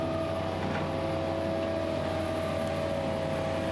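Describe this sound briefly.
Fundex F3500 piling rig running steadily while drilling a CFA pile.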